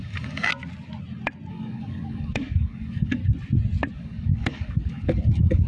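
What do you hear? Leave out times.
A machete blade chopping into the fibrous husk of a whole coconut held in the hand.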